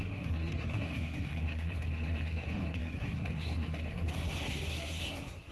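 Diesel engines of a small wheel loader and a three-wheel utility truck running steadily at low revs. A hiss rises over them for about a second, some four seconds in, and the sound fades near the end.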